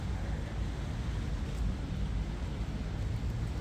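Steady low rumble of outdoor city street ambience, with no distinct events.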